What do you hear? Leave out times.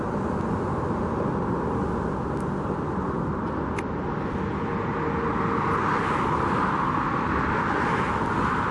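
Road traffic passing steadily.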